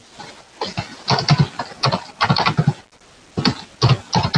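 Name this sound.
keyboard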